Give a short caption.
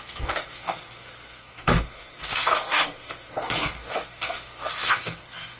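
Irregular knocks, taps and rustling of someone moving about a small room while hanging up a paper sign.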